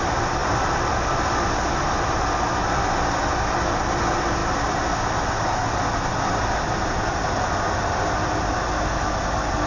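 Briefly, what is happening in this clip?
Interior running noise of an Orlyval VAL rubber-tyred automated metro car travelling at speed: a steady rush with a faint motor hum.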